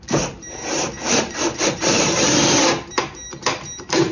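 Cordless drill-driver driving a screw through a drywall patch into a wooden backer bar: the motor runs as the screw grinds its way in for about three seconds, followed by several short clicks and knocks near the end.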